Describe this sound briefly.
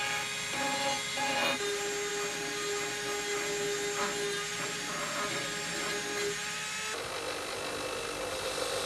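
A handheld rotary tool with a sanding drum whines as it grinds down the pitted, rusty steel of a bayonet socket.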